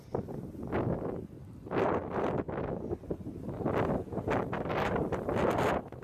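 Wind buffeting the phone's microphone in uneven gusts, a rough rushing noise that swells and drops every second or so.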